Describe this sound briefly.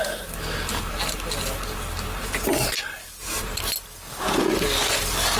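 A ratchet with a hex bit on the transmission pan drain plug, making irregular metallic clicks and clinks as the loosened plug is worked out. A steady low hum runs in the background.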